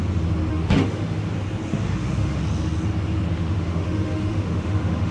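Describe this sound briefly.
Heavy diesel engines of a Daewoo dump truck and a Komatsu crawler bulldozer running steadily while the truck tips soil from its raised bed.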